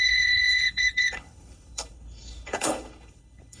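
CyberPower UPS beeping as its power button is pressed to switch it off: one long high-pitched beep, then three quick short beeps. A single click follows about two seconds in, and a brief rustle near three seconds.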